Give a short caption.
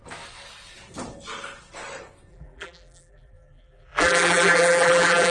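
A loud, steady hiss-like noise from a recording played back over the courtroom speakers.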